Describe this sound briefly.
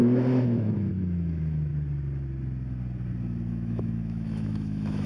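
Ford Explorer SUV engine revving under load on a steep dirt climb.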